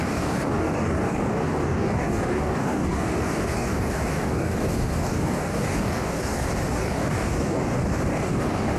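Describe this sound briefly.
Rough seas breaking over a bulk carrier's bulwark and washing across its deck, with wind on the microphone: a steady rush of water and wind.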